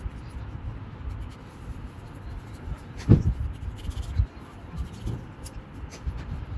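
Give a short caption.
A sheet of watercolour paper handled and rubbed against a wooden board.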